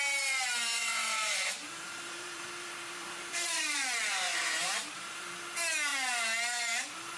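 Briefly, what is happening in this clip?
A rotary tool with a cut-off wheel cutting through a sheet-metal case panel.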